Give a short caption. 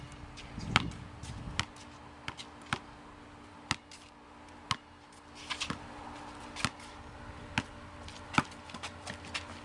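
A basketball being dribbled on a concrete court.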